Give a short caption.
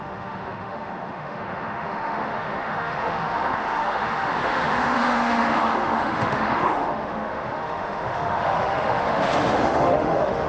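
Fast road traffic.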